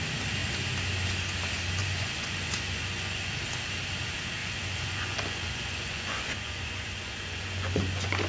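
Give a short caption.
Steady workshop hiss with a low hum underneath, broken by a few faint clicks and rustles as caps are fitted onto the hydraulic pump's ports.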